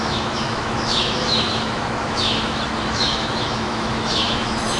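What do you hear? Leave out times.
Birds chirping.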